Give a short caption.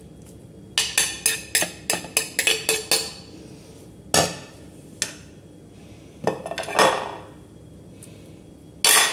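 A ceramic plate and utensils clinking and tapping against a stainless steel pot, in several bursts of quick, sharp clinks.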